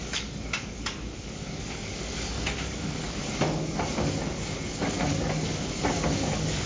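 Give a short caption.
Flywheel-driven mechanical power press punching slots in galvanized steel sheet as its rollers feed the sheet through: a fast, continuous run of metal strikes over the machine's steady hum.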